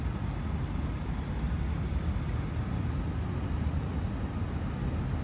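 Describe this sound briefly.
City street traffic on the road beside the pavement: a steady low rumble of engines and tyres.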